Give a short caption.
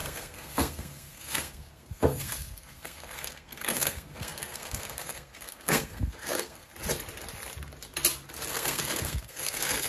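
Hard plastic clicks and knocks as a small white plastic drawer organizer is set down on a desk and its drawers handled.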